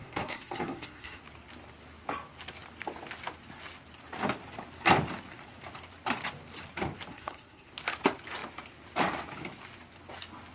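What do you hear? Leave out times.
Cardboard cases of cat food thudding and knocking as they are lifted off a wooden pallet and tossed into a pickup truck's bed: an irregular series of knocks, some much louder than others.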